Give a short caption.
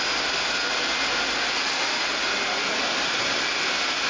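Steady, loud rushing machine noise with faint high-pitched whines running through it: racing pit-garage ambience.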